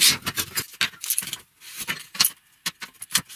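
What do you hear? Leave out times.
Metalworking on steel square tubing: scattered clicks, taps and scrapes of metal and tools.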